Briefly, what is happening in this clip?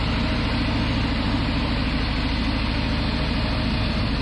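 Caterpillar D11N bulldozer's V8 diesel engine running under load as the dozer pushes a bladeful of rock and dirt uphill: a steady heavy engine drone.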